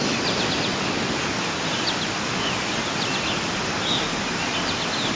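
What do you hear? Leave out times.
Steady rushing of a forest valley stream, an even wash of water noise that shifts slightly in tone a few times.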